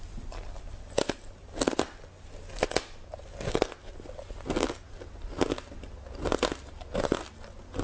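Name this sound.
ice chewing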